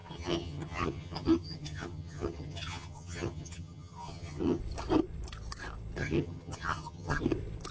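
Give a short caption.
Freezer frost being bitten and chewed close to the microphone: an irregular, continuous string of crisp crunches.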